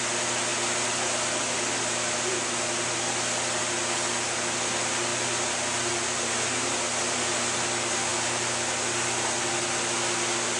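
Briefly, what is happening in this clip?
Large wall-mounted direct-drive exhaust fan running steadily: a constant rush of air over a steady electric motor hum.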